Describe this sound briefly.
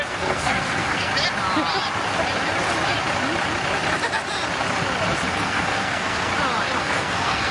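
Semi truck's diesel engine running steadily as it slowly pulls a cabin on a heavy-haul trailer.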